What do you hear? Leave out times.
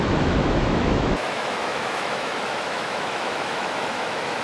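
Mountain river rushing through a gorge: a steady, loud roar of water.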